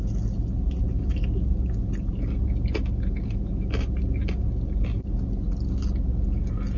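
A person biting and chewing crispy fried chicken, with a few sharp crunches scattered through, over a low steady hum.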